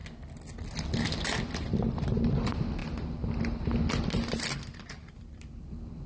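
A hockey card pack's shiny plastic wrapper crinkling and tearing as it is opened by hand, with the cards rustling and tapping on the table. The handling dies down about four and a half seconds in.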